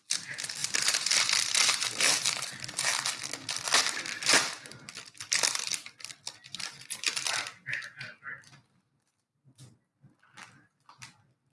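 Foil baseball-card pack wrapper being crinkled and torn open, a dense crackling for about eight seconds, then a few short separate crinkles.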